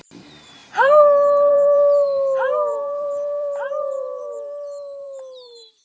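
Howling canine, three overlapping long howls. Each starts with a quick upward swoop, then holds and slowly sinks in pitch. The first comes about half a second in and the others join about one and a half and two and a half seconds in; all stop abruptly near the end.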